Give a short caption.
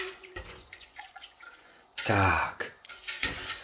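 Wire balloon whisk working through fresh cow's-milk curd in a stainless steel pot: wet sloshing of curd and whey, with the whisk wires clicking against the pot in irregular runs. The curd is being broken up into small pieces so that the whey separates out.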